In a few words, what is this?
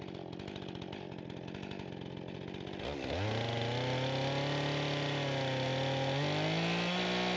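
chainsaw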